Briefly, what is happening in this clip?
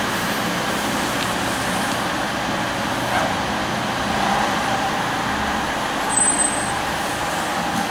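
Steady background noise, an even rushing hiss.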